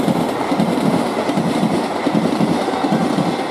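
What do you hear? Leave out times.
Diesel-hauled passenger trains passing close by, their wheels clattering in a steady rhythm over the rail joints.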